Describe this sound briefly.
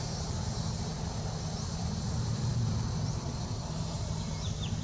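Forest insects chirring steadily and high over a low steady hum.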